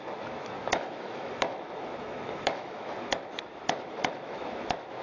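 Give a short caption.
Fireworks going off.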